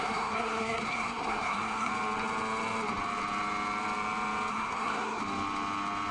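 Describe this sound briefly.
Sport bike engine at high revs, heard from an onboard camera over rushing wind. It climbs through the gears with short dips at each upshift.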